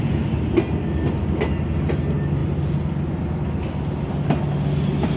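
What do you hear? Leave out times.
Long-distance diesel passenger train pulling slowly away. The locomotive's engine hum and whine fade as it passes.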